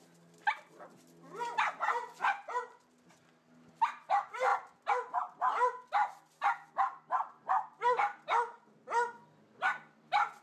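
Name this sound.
dog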